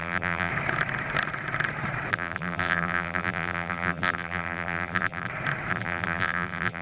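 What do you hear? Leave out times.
An ABG (Velo) VAP two-stroke clip-on bicycle engine running steadily under way, with a busy buzz that never lets up. Many small clicks and rattles run through it.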